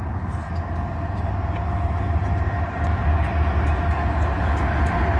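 Diesel locomotives of a BNSF freight train approaching: a deep engine rumble with a thin steady whine above it, growing gradually louder.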